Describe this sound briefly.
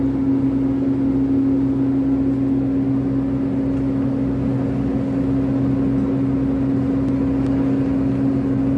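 Kobelco hydraulic excavator's diesel engine running steadily under load while it breaks down a house's masonry walls.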